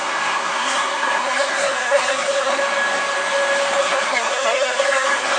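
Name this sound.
electric train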